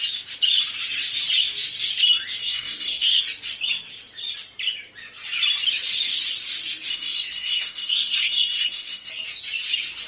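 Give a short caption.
A flock of budgerigars chattering and warbling nonstop in fast, scratchy runs of high chirps. This is the mating chatter of breeding budgies.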